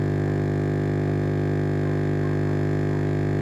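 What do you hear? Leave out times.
Steady electrical hum of aquarium equipment, the air pump driving the tank's bubbler, running evenly with no change.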